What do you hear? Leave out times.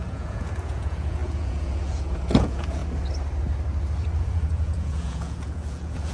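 Steady low rumble with two sharp knocks as a car's doors and interior are handled.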